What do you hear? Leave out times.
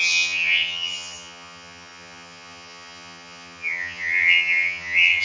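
Songbirds singing.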